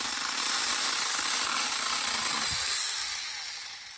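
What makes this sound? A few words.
chainsaw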